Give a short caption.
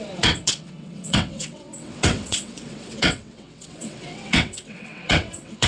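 Small hatchet chopping into a wooden spoon blank braced upright on a stump, roughing out its shape.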